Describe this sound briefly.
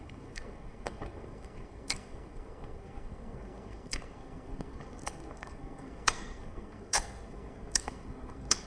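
Close-miked eating of a curried fish head held in the hand: irregular biting, chewing and crunching, with many sharp wet clicks and smacks.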